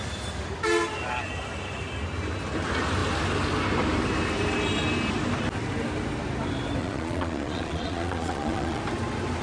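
Busy street traffic with a short, loud vehicle horn toot about a second in, followed by the steady rumble of passing road vehicles.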